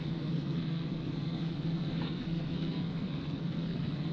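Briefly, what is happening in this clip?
Car engine running at speed, its hum rising slowly in pitch and loudness as the car keeps accelerating.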